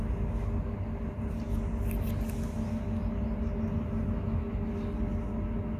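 Steady low hum at a constant pitch, with a few faint rustles about two seconds in.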